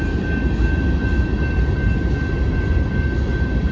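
Loaded open-top hopper cars of a freight rock train rolling past at the crossing: a steady, heavy low rumble of wheels on rail, with a thin high tone held steady over it.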